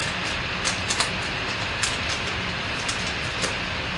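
Foil trading card pack wrapper crinkling in a few short, scattered crackles as the cards are slid out, over a steady low hum.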